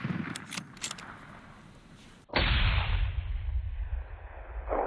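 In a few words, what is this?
rifle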